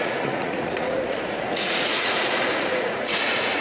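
10m air pistol shots on a competition firing line: three sharp cracks, two in quick succession a little over one and a half seconds in and another about a second later, each ringing on in a large reverberant hall.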